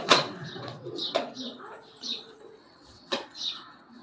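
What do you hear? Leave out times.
Small birds chirping again and again, mixed with sharp clicks and clatters.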